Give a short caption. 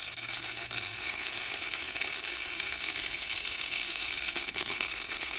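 HITBOX HBM200 flux-core wire welder arc.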